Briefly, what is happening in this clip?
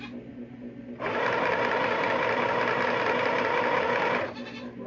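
Small portable sewing machine stitching fabric, its motor and needle running in spurts.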